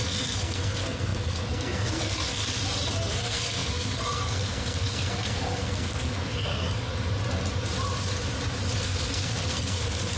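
Eggs frying in oil in a pan, a steady sizzle, with tongs turning them, over a steady low hum.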